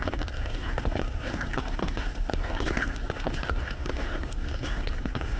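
Raindrops hitting an umbrella overhead, a stream of irregular sharp ticks, with footsteps crunching on a gravel path.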